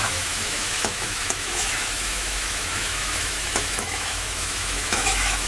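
Sliced bitter gourd and onion sizzling in hot oil in a kadai, stirred with a perforated steel ladle that scrapes and clicks against the pan a few times.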